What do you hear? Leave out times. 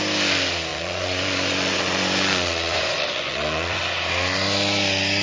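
Backpack brush cutter's small petrol engine running hard, its pitch dipping and recovering again and again as it cuts through thick, tall grass.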